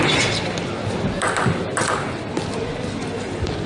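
A few scattered light clicks and taps of a celluloid-type table tennis ball being handled between points, some in quick pairs, over a faint murmur from the hall.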